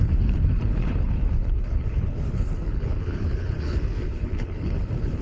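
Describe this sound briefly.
Honda CB500X parallel-twin engine running at road speed under a steady low rumble of riding noise, heard from a camera on the bike.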